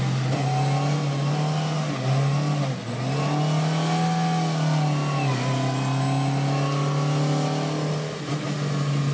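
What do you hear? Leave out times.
Volvo 242's engine heard from inside the cabin under hard driving, its pitch stepping up and down several times as the revs change.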